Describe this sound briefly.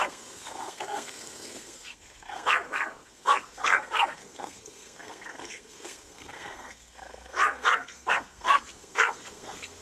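Small dog barking repeatedly and excitedly at a lawnmower. A few spaced barks come first.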